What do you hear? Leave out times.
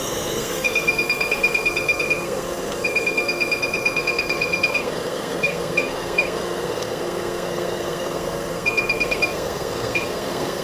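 VENOM Mini prototype tattoo power supply beeping as its buttons are pressed to step the voltage up and down.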